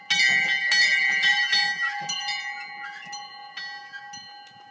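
A small bell in a wooden belfry, rung by pulling its rope. The clapper strikes it quickly and unevenly, loudest about a third of a second in, then the strikes thin out and the ringing fades.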